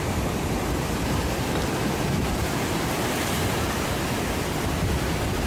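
Steady rush of surf washing around pier pilings, with wind rumbling on the microphone.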